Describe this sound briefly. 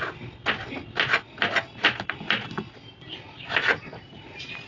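A knife chopping bottle gourd into cubes on a wooden cutting board.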